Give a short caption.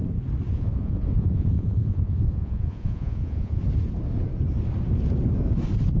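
Wind buffeting the microphone aboard a moving boat, a loud low rumble that rises and falls in gusts, over the wash of choppy water.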